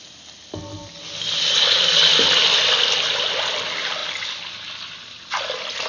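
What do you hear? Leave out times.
Milk poured into a metal pan of grains frying in hot ghee.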